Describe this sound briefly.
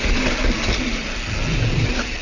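Mountain bike rolling down a dirt singletrack: tyres on dirt and the bike rattling, with the rear freehub ticking as it coasts. Wind rumbles on the helmet-camera microphone.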